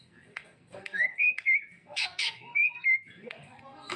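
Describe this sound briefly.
Female greater green leafbird (cucak ijo) singing: long phrases of rapid, short chirping notes, many falling in pitch, broken by brief pauses. A few sharp clicks fall between the notes.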